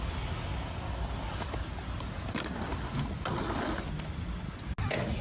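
Skateboard wheels rolling on concrete over steady road traffic, with sharp clacks of the board about two and a half and three and a half seconds in and a few fainter ones before.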